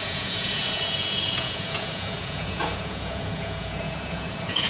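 Malpua batter frying in hot oil and ghee: a steady sizzle that eases a little as it goes on, with a few light clicks near the end.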